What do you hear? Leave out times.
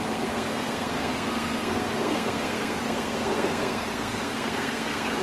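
Steady rushing noise with a low steady hum underneath.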